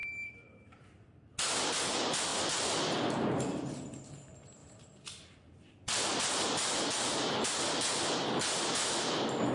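A shot-timer start beep, then a handgun fired in two fast strings of shots, about three a second, with a pause of a couple of seconds between them, echoing in an indoor range.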